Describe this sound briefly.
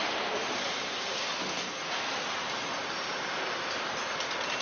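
Motorcycle assembly-line factory noise: a steady wash of machinery sound with scattered light clicks and clinks of tools and parts.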